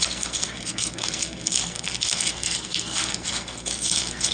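Brown paper bag strips being twisted by hand, crinkling and rustling irregularly, with two sharper crackles a little past halfway.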